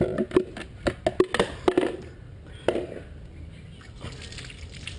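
Water splashing as a cat is wetted down by hand under a tap, with a quick run of sharp splashes in the first two seconds, then quieter.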